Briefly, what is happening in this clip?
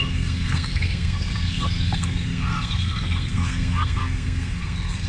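Muscovy ducklings peeping faintly and intermittently, with a few short clicks, over a low steady background hum.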